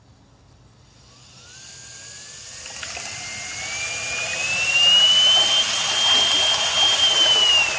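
Home-built trolling motor (a Portaband bandsaw motor with gear reduction turning a 3D-printed prop through a 90-degree drill adapter, run at 24 volts) spinning up in a tub of water. Its whine rises in pitch over about four seconds and holds high, with the prop churning and splashing the water, then starts to drop near the end. At full load it draws under 5 amps.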